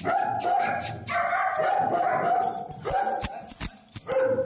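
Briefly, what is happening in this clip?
Large mastiff-type dogs barking over and over.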